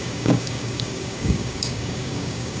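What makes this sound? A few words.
computer mouse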